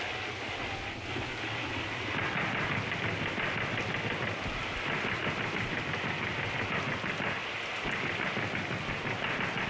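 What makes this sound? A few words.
rain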